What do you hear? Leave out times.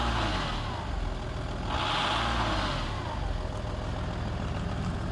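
Volkswagen Passat B5.5's 2.5-litre V6 TDI turbodiesel idling steadily.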